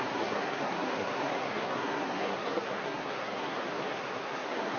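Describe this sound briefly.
Sea surf breaking and washing up a flat sand beach: a steady rush of waves that swells and eases gently.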